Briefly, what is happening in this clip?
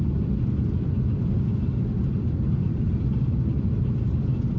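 Steady low rumble inside the cabin of an Airbus A330-900neo descending on approach: its Rolls-Royce Trent 7000 engines and the airflow over the fuselage, unchanging throughout.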